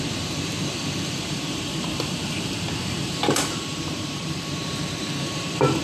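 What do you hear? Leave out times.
A pan of curry simmering on an induction hob, a steady hiss.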